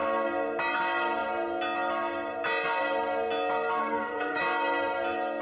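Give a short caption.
Swinging church bells of a three-bell peal ringing together.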